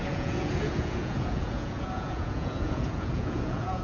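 Busy roadway traffic noise, a steady low rumble of passing vehicles, with voices in the background.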